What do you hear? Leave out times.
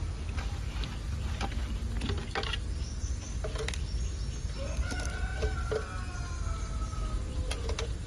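Chickens calling several times, with a steady low hum underneath.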